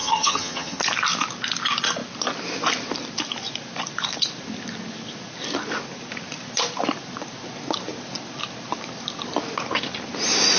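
Close-miked chewing of a mouthful of Bazooka bubble gum, with wet clicks and snaps of the gum, thick at first and then sparser, and one sharp snap about two-thirds through. Near the end comes a hiss about a second long.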